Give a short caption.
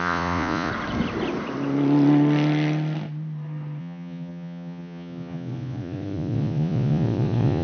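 Rally car engine at speed on a gravel stage, its pitch falling and rising as the driver works the throttle.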